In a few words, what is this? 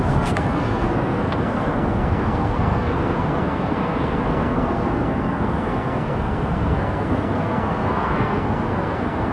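aircraft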